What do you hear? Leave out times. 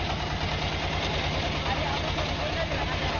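Engine of a wooden river boat running steadily with a fast, even chugging, with voices of passengers mixed in.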